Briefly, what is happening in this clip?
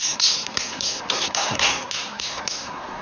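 Plastic LEGO bricks handled and pressed together by hand: a close, rapid run of sharp clicks and small knocks as pieces snap onto studs and rattle against each other.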